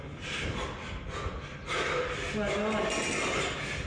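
A man breathing hard in quick, noisy breaths while holding two kettlebells in the rack during a long-cycle set, the breathing of heavy exertion. A man's voice comes in about halfway through.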